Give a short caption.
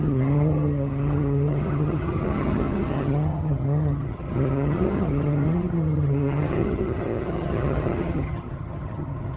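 Can-Am Maverick X3's turbocharged three-cylinder engine heard from inside the cab, its pitch rising and falling again and again as the throttle is worked at speed.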